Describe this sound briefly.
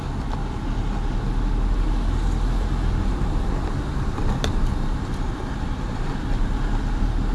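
Steady low rumble of a car's engine and tyres on a wet road, heard from inside the cabin, with a few sharp clicks.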